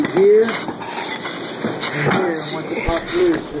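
Sharp metallic clinks and a knock from steering parts and tools being handled in a workshop, with faint voices behind. About three seconds in the sound cuts off abruptly to a steady low hum.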